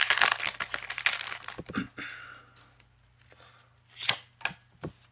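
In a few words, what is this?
booster pack wrapper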